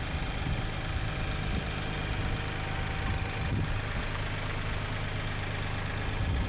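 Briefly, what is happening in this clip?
Compact tractor's diesel engine running steadily at low revs while its front loader lifts and carries the sawmill track, with a few short knocks now and then.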